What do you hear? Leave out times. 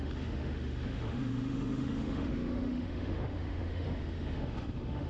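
CFMOTO 450MT motorcycle's parallel-twin engine running under way, its pitch rising and falling again and again as the throttle is worked.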